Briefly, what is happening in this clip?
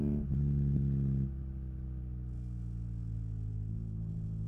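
BMW R nineT's boxer twin running through its Akrapovic exhaust while riding. The engine pitch climbs under acceleration and falls back at several gear changes.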